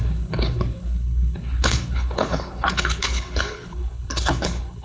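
Trading cards being flipped through by hand: irregular sharp snaps and short slides of card stock against card stock, over a steady low hum.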